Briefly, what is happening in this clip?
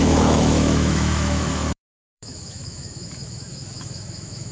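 Steady high-pitched insect drone from crickets or cicadas.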